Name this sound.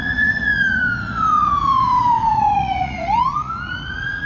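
siren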